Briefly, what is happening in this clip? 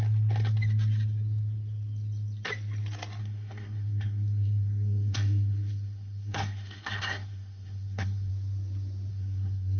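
Steel shovel blade digging into hard, gravelly road-base soil.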